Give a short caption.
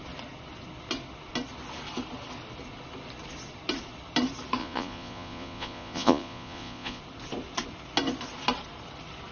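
A spatula knocking and scraping irregularly against a nonstick wok as fried chicken wings are tossed in sauce, over a steady sizzle.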